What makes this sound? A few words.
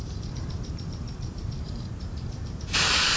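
fuse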